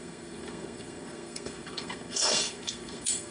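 Eating sounds: faint chewing, then a short noisy bite or smack about two seconds in, followed by a few sharp clicks near the end.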